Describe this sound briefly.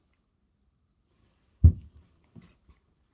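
Milk pouring briefly from a plastic pitcher into a mug.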